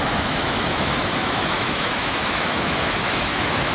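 Heavy ocean surf: waves breaking and white water washing in, a steady loud rushing noise with no single crash standing out.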